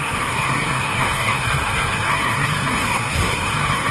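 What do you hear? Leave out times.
Yamaha YZF-R6 sportbike's inline-four engine running at high speed, mostly buried under a steady rush of wind on the microphone. The engine note climbs slowly now and then.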